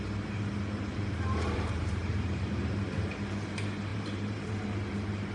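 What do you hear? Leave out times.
Steady low mechanical hum throughout, with a few light clicks and plastic crinkles as a bag of dried fish and a thermos are handled.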